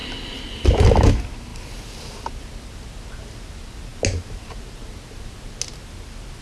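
Small hand tools and wire handled on a cardboard-covered workbench: a brief clatter about a second in, then a single sharp click about four seconds in, with light handling rustle in between.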